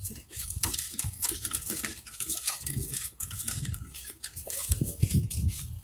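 Footsteps and dogs' claws on a wooden footbridge: irregular knocks and clicks on the planks as a man, four dogs and the person filming walk across.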